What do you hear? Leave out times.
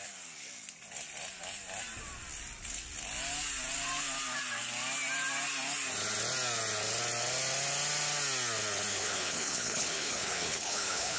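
Chainsaw engine revving, its pitch climbing and sinking again and again.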